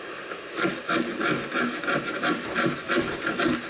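Olfaworks SG1-OD fixed-blade knife shaving a thin stick of wood into a fuzz stick: a quick series of short scraping strokes, about four a second, starting about a second in.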